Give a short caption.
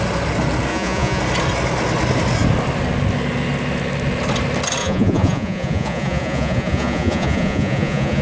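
John Deere 1600 Turbo wide-area mower's Yanmar four-cylinder diesel engine running at a steady speed as the mower drives.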